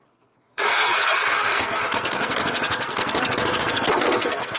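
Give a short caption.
Single-cylinder Kohler K181 engine being cranked over by its electric starter in three bursts, short, longer and longest, with pauses between, primed with a dab of two-stroke gas to see if it will fire. The cranking beats evenly and fades off within each burst.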